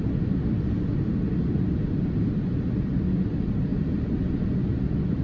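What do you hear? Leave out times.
Steady engine and airflow noise of a Boeing 787-8 Dreamliner in descent, heard inside the cabin over the wing, a low, even rush of its Rolls-Royce Trent 1000 engines and the air over the fuselage, unchanging throughout.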